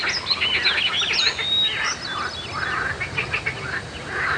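Several birds singing at once: many short overlapping chirps and whistled notes.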